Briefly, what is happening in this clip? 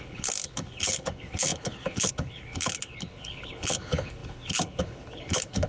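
Hand socket ratchet tightening the shifter linkage clamp bolt: a short burst of pawl clicks with each back-stroke, about a dozen strokes, irregularly spaced.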